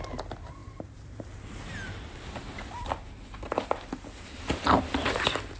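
Fabric rustling and scratching of claws as a pet skunk and then an otter clamber over a person's lap and jacket, with a few faint short chirps in the first half. The rustling is densest and loudest about four and a half seconds in.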